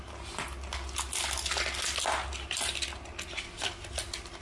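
Clear plastic cash-stuffing binder being handled: its plastic envelope pages crinkle and its rings and clasp click in scattered soft, short sounds, the loudest about two seconds in.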